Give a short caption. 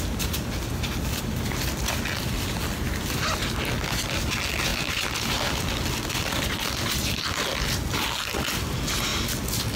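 Disposable gloves being pulled on and worked down over the fingers: faint, irregular rustling and crinkling of the thin glove material, with small clicks now and then.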